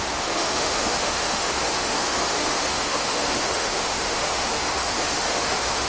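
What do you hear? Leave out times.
Shallow forest stream running over a rocky bed: a steady, even rush of water.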